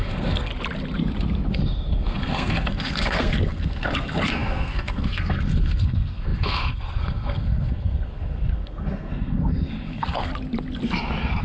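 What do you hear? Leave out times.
Wind rumbling on the microphone over water splashing as a hooked smallmouth bass is drawn up beside the boat and landed by hand.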